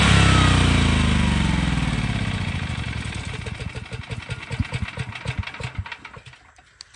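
Generac portable generator engine shut off by remote: it runs steadily, then about half a second in cuts out and coasts down, its beat slowing and fading over several seconds until it stops about six and a half seconds in.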